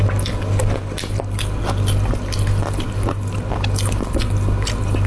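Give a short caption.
Close-miked eating: wet chewing with many small mouth clicks as a hard-boiled goose egg and cold alkaline noodles are eaten.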